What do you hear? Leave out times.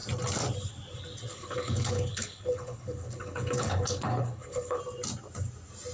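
Cauliflower florets being pushed off a wooden chopping board into a pan of hot water: irregular soft plops and knocks from the florets and the board against the pan, over a faint steady hum.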